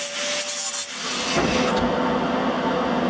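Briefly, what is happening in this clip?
Abrasive work on steel in a metal workshop.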